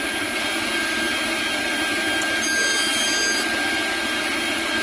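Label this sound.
CNC router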